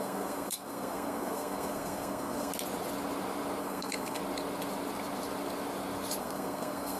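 A few sharp, isolated small metallic clicks and taps from the folding knife's parts and a small screwdriver being handled during disassembly, one louder click about half a second in, over a steady low hum.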